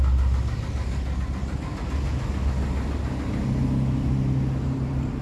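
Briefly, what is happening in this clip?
A vehicle engine running steadily with a low hum.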